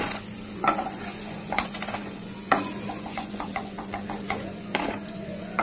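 Hot oil sizzling in a non-stick kadai while a wooden spatula scrapes the pan and lifts fried cashews and raisins out, with occasional light taps of wood on the pan. The sound cuts off abruptly near the end.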